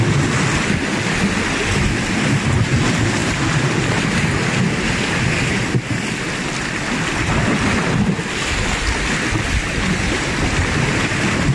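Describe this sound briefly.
Sea waves washing and breaking against shoreline rocks, a continuous loud rush of surf, with wind noise on the microphone.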